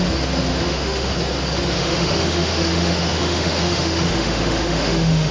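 Atlas Copco XAS 1800 portable diesel air compressor running steadily under load at about 1,670 engine rpm as it builds air pressure, a continuous low engine hum.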